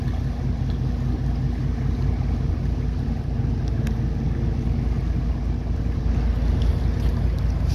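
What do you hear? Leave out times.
Large Great Lakes freighter passing close by: the steady low rumble and hum of its diesel engines and propeller, slowly growing louder, with some wind on the microphone.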